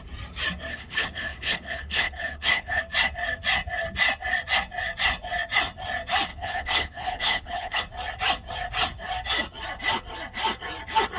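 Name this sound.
wood rasp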